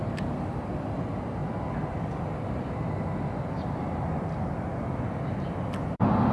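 Steady outdoor background rumble with a few faint, brief high ticks. It drops out for an instant a little over five and a half seconds in and comes back louder.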